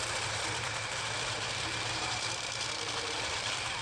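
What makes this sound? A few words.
dragster engine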